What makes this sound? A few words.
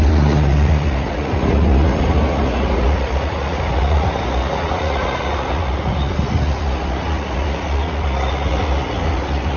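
semi truck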